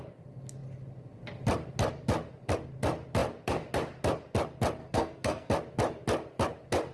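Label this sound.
meat mallet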